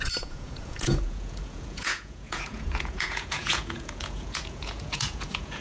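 A Zippo lighter and its leather belt case being handled: a sharp metallic click with a short high ring just after the start, another sharp click about two seconds in, then small clicks and leather rubbing as the lighter goes back into the case and the snap lid is pressed shut.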